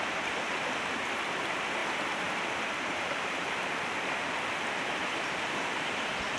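Swollen, muddy floodwater rushing steadily past and through concrete culvert pipes, a constant churning wash.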